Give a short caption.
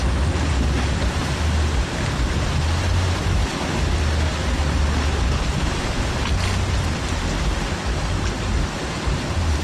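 Wind buffeting the microphone in uneven gusts, over a steady wash of sea surf.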